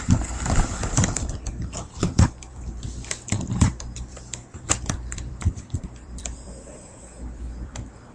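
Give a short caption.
Clicks, taps and fabric rustling as the handheld recording device is moved about on a couch.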